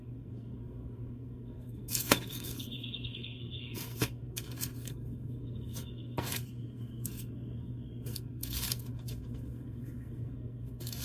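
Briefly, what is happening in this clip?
Parchment paper rustling and crackling, with light taps and clicks, as baked pastries are picked up and shifted about on a metal baking tray.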